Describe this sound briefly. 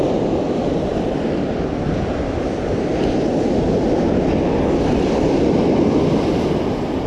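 Ocean surf breaking and washing up the beach, with wind buffeting the microphone: a steady rushing noise.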